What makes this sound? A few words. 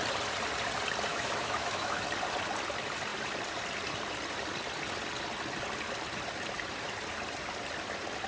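stream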